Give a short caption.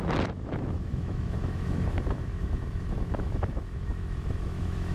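A 6 hp outboard motor runs at a steady speed, driving an inflatable boat.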